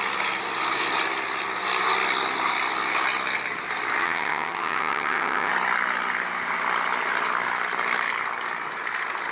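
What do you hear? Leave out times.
Percival Provost's Alvis Leonides radial engine and propeller running through an aerobatic display.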